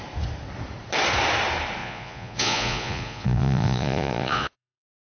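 Badminton rally: sharp racket-on-shuttlecock hits about a second and a half apart and a heavy thud of footwork on the court, echoing in a large sports hall. The sound cuts off suddenly about four and a half seconds in.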